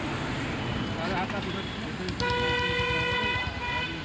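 A single steady, high tone sounds for about a second and a half, starting a little past the middle and stopping shortly before the end, over people talking and street noise.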